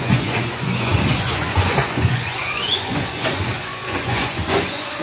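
Radio-controlled 2WD short-course trucks racing on a carpet track: electric motors whining and rising in pitch under acceleration about halfway through, over a steady hiss of tyres on carpet, with repeated knocks and clatters from trucks landing jumps and hitting the borders.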